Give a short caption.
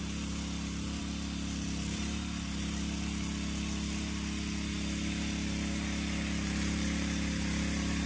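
Small engine of a walk-behind rotary tiller running steadily as it churns soil, growing louder as the machine approaches.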